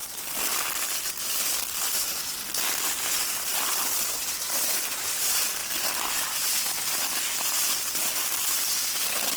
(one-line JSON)
{"title": "Noordwijk, Nederlands - Walking on shells", "date": "2019-03-30 12:30:00", "description": "Walking on shells. It's an accumulation of Solen.", "latitude": "52.26", "longitude": "4.44", "timezone": "Europe/Amsterdam"}